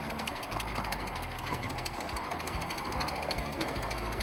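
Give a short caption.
7¼-inch gauge Romulus live-steam locomotive running along the track, heard from the footplate.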